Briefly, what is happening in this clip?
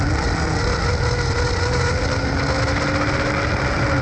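Dirt late model race car's V8 engine running hard, heard from the cockpit.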